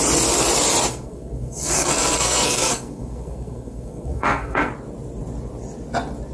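Aerosol can of whipped cream squirting two one-second hissing bursts, one for each dollop. A few light knocks follow near the end.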